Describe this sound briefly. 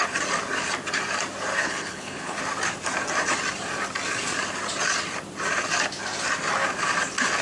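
Wire whisk beating thin crepe batter in a bowl: rapid, continuous scraping and clicking of the wires against the bowl through the liquid.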